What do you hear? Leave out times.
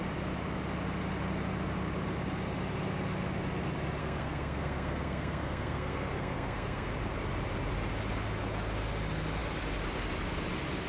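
City street traffic.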